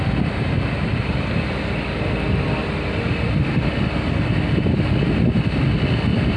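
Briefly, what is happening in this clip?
A boat engine running steadily as a low drone, with wind on the microphone.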